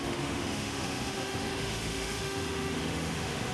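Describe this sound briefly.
Kubota B2601 compact tractor's three-cylinder diesel engine running steadily as the tractor drives its front loader into a pile of wood chips.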